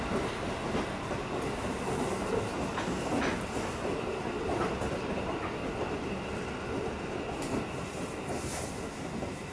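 Running noise of a JR Shin'etsu Line electric train heard from inside the carriage: a steady rumble of wheels on rail with a few faint clicks.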